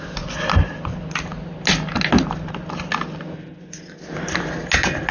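Scattered light clicks and knocks, about half a dozen spread unevenly, from the camera and its mount being handled and repositioned.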